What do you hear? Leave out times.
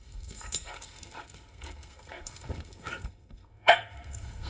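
A cardboard parcel is handled with scattered small knocks and rustles.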